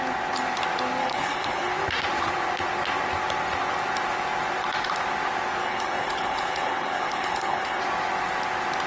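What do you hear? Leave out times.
A few sharp, sparse clicks and taps of the Logitech G502 gaming mouse's plastic parts being handled, over a steady faint hum.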